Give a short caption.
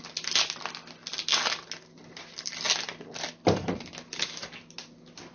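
Foil Magic: The Gathering booster-pack wrappers crinkling as packs are handled and torn open.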